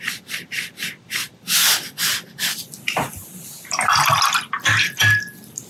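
Watercolour brush dabbing on paper in short, soft swishes, about three a second. It is followed by two louder bursts of splashing and knocking as the brush is rinsed and tapped in the water pot, with a brief ring after the second.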